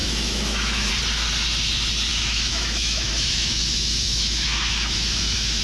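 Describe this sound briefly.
Van-mounted engine-driven compressor running steadily.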